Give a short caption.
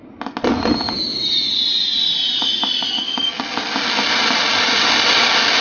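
Castillo fireworks going off.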